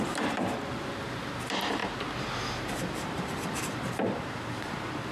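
Paintbrush working paint wash onto a dollhouse: faint scrubbing and rubbing, with a few sharp, irregular taps as the brush dabs against the surface.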